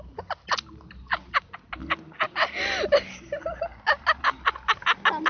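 Hard, breathy laughter in quick pulses, several a second, loudest over the last couple of seconds, with a short voiced outburst about halfway through.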